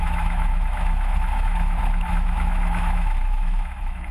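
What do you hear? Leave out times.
Light aircraft's propeller engine idling steadily.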